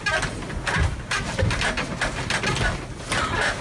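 Creaks, light knocks and bedding rustle from a wooden bunk bed as someone gets off the top bunk and climbs down its ladder, a scatter of short irregular sounds.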